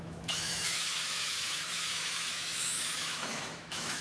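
Cordless drill driving a carbide-tooth Milwaukee HoleDozer hole saw through cement backer board. It cuts steadily for about three seconds, starting about half a second in, then stops with a brief second burst near the end, going through the board with no problem.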